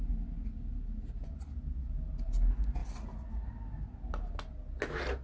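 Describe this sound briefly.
Thin laser-cut plywood model pieces being handled and set down on a plastic cutting mat: scattered light clicks and taps.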